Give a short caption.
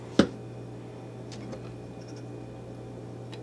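Small clicks and taps of a sewing machine motor's housing and end cap being handled and fitted together.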